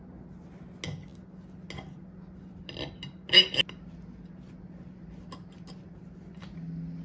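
Metal knife and fork clinking and scraping against a ceramic plate while cutting through a pastry: a few light clinks, then a louder cluster of clinks about two and a half to three and a half seconds in. A steady low hum runs underneath and shifts lower and louder near the end.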